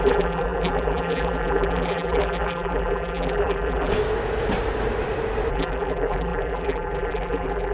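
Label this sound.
train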